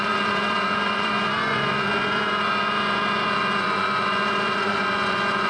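DJI Phantom quadcopter's motors and propellers whining steadily, heard close up from the camera on the drone itself, with the pitch wavering briefly about one and a half seconds in as the motors change speed.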